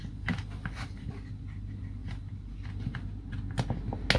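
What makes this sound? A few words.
battery casing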